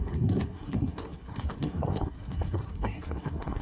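Wind rumbling on the microphone, with irregular knocks and slaps of choppy water against a floating boat dock.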